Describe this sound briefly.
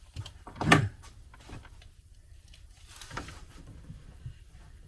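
Handling noise from a tape measure and pencil on a timber frame.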